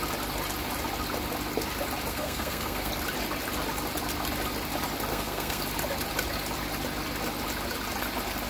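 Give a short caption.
Steady trickle and splash of filtered water running back into a koi fry vat, with a low steady hum under it.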